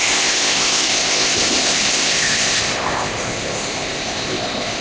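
Steady hiss of purge gas streaming from a hand-held nozzle inside a stainless steel shell, shielding the back of the TIG weld seam from oxidation. The hiss drops a little in level about three seconds in.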